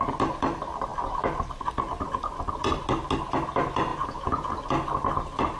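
Metal spatula stirring liquid soft-bait plastic in a glass measuring cup: continuous scraping against the glass, broken by sharp, irregular clinks several times a second, as white colorant is mixed in.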